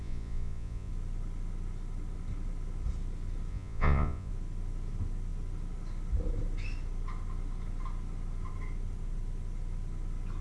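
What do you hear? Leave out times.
A steady low hum.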